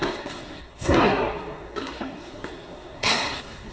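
A car door shut with a heavy thud about a second in, followed by a sharper single knock near the end.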